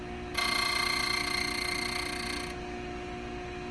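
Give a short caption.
HPC code key-cutting machine running with a steady motor hum.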